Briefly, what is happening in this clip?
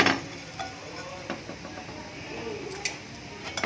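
Metal spoon clinking and scraping on china and cookware.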